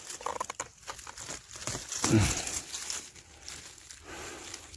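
Dry fallen leaves and twigs rustling and crackling as a hand clears the forest litter around a mushroom to pick it. About two seconds in there is one short falling voice sound.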